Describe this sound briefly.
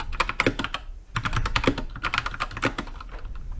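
Typing on a Tecware Phantom tenkeyless mechanical keyboard fitted with Gateron Yellow linear switches and thick Dolch keycaps.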